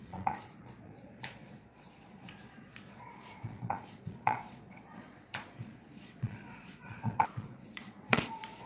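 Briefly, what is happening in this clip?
A wooden rolling pin rolling out naan dough on a round rolling board (chakla), with irregular sharp clacks of pin against board as it is pushed back and forth.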